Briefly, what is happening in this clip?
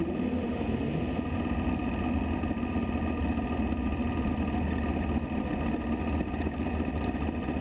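Midget race car's engine heard from on board, running loud and near steady at racing speed on dirt, its pitch rising and falling slightly through the laps.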